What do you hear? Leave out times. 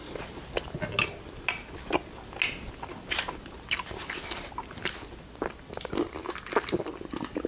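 Close-miked chewing of a mouthful of chicken sandwich: irregular wet mouth clicks and smacks throughout.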